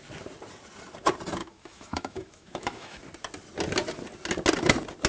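Polished aluminium plate armour clinking and knocking as the helmet is lifted and settled onto the wearer: a scatter of sharp metallic taps, more of them near the end.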